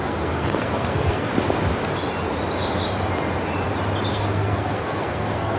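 Outdoor ambience: a steady low hum and hiss with faint bird chirps, and a few light knocks in the first two seconds.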